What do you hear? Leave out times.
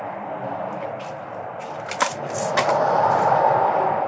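Break-barrel Hatsan 125 Sniper .25 air rifle being cocked for the next shot.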